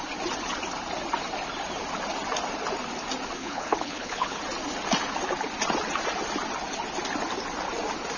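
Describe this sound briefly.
Shallow rocky stream trickling and splashing, over a steady high-pitched whine, with a few faint clicks.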